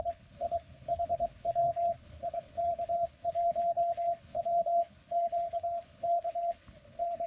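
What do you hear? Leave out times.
Morse code (CW) from an amateur radio contact received on the 80 m band by a Teensy Convolution SDR: a single tone near 700 Hz keyed in dots and dashes at about 20 words per minute.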